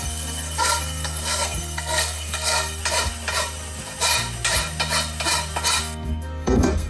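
Bench grinder wheel dressing the cut end of a white closet rod. It makes a run of short, repeated scraping rasps as the rod end is worked against the spinning wheel, over the grinder motor's steady hum. Near the end come two louder thumps.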